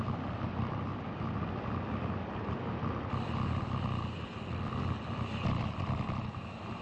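Strong wind buffeting a bike-mounted GoPro's microphone, mixed with the Cervelo Caledonia road bike's tyres rolling on rough chip-seal pavement: a steady rushing rumble.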